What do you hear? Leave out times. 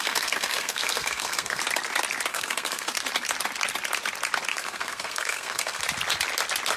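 A crowd applauding steadily, with one pair of hands clapping close by.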